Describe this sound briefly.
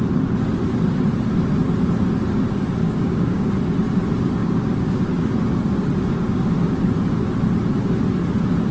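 A steady, unchanging low rumble of machinery noise, with no breaks or changes in level.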